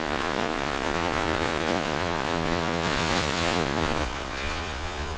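Sea waves washing in on the shore, a rushing wash that builds for about three seconds and then drops away suddenly, with wind rumbling on the microphone underneath.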